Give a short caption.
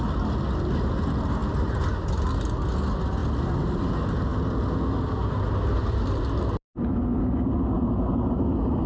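Dirt late model race cars' V8 engines running loudly and continuously.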